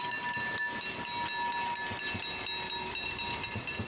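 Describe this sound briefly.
Saxon IV K narrow-gauge steam locomotive passing close under steam.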